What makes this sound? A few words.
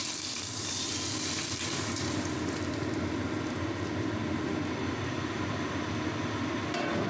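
hot oil sizzle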